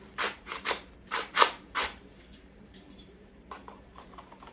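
Plastic parts of a Steyr AUG gel blaster being handled and fitted together: five sharp clacks in the first two seconds, the fourth the loudest, then a few lighter taps near the end.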